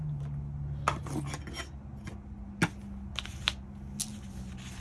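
Paper pattern and knit fabric being handled and smoothed on a cutting mat: soft rustling with a few short, sharp clicks, over a steady low hum.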